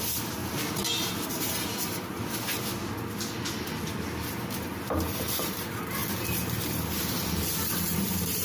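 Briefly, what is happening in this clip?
Plastic film crinkling and rustling as it is wrapped around a knife's wooden handle.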